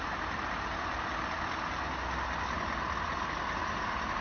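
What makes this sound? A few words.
truck engine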